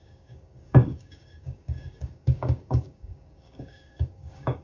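Wooden rolling pin working sticky yeast dough on a floured worktop: a run of irregular knocks and thumps as the pin is rolled and set down, the loudest about a second in.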